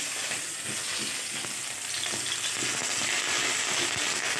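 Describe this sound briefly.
Chopped garlic and green chilli sizzling in a little hot oil in a wide metal kadai, with a flat metal spatula scraping and stirring now and then.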